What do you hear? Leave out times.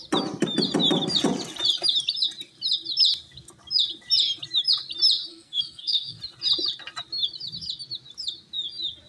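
A flock of baby chicks peeping constantly, many high-pitched cheeps overlapping.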